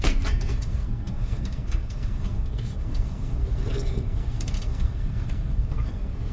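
Scattered light metallic clinks and taps of hand tools working on a clutch pressure plate's bolts, over a steady low hum.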